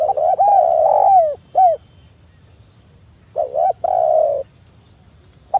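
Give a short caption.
Spotted dove cooing.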